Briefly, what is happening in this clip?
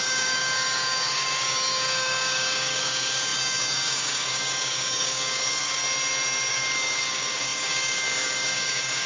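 Electric chainsaw mill on automatic feed ripping lengthwise along an oak log: a steady whine of motor and chain cutting through the wood.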